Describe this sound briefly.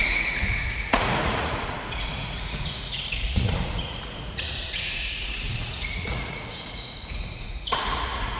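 Doubles badminton rally: repeated sharp racket hits on the shuttlecock and players' footwork on the court, with short high squeaks, echoing in a large hall.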